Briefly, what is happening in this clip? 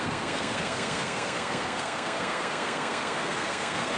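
Ocean surf: small waves breaking and washing up onto a sandy shore, a steady rush of water.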